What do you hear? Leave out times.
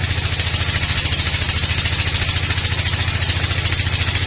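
Engine-driven band sawmill running under load as its blade cuts lengthwise through a large hardwood log: a steady engine drone with a high hiss of the saw cutting.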